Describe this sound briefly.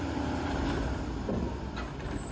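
Mack LEU garbage truck with a McNeilus Atlantic front-loader body.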